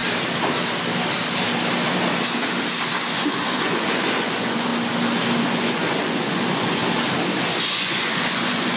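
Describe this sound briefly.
Steady, loud din of hardwood sawmill machinery: conveyors, chain transfers and live rollers moving sawn cants, with a low hum that comes and goes.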